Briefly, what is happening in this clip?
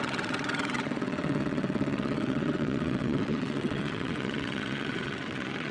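Single-cylinder diesel engine of a two-wheel walking tractor running under load as it pulls a trailer loaded with rice sacks through mud. The engine note changes abruptly a few times.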